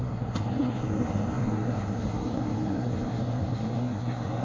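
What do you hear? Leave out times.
Diesel engines running steadily: a Sonalika DI 35 tractor idling alongside a tracked excavator working its engine and hydraulics while loading soil into the trolley.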